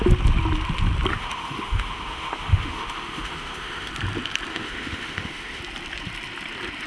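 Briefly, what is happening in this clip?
Muffled underwater water noise picked up by a submerged camera: a steady hiss and gurgling, broken by irregular low thumps and bubbling from swimmers moving and kicking beside the boat's outrigger pole.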